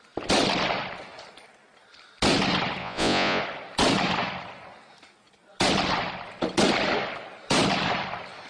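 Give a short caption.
Gunfire.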